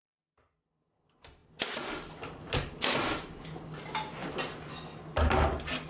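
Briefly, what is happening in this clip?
Cedar shingles and tools knocking and clattering as they are handled and set down on a plywood dog-house roof, with a steady low hum behind.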